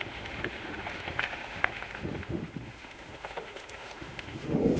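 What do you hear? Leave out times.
Mountain bike riding along a gravel forest track: tyre noise on the gravel.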